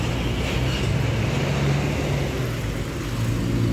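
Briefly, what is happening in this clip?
Intercity coach's diesel engine running as the bus drives past close by and pulls away, a steady low engine drone over road noise.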